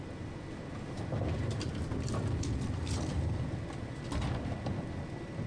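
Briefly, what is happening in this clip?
Autocar ACX McNeilus rear-load garbage truck working.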